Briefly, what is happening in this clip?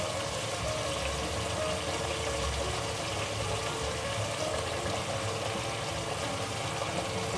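Tomato puree and oil simmering in a pot: a steady sizzle and bubbling.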